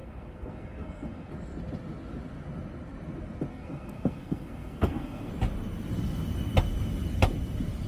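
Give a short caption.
CAF Urbos 100 tram running past at low speed: a rumble that grows louder as it nears.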